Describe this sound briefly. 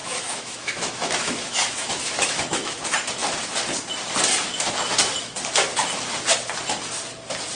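Light-contact kung fu sparring between two people: irregular quick slaps and taps of strikes and blocks, with footwork scuffing on the foam mats and brief squeaks.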